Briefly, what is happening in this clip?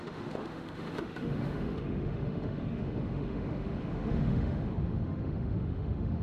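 John Deere tractor running and moving along a rough dirt road, heard from inside its cab: a dense hiss of rattling and small clicks.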